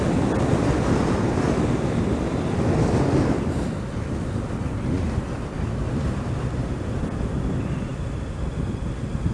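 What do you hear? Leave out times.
Wind rushing and buffeting over the microphone of a moving motorcycle, with the bike's engine and road noise underneath.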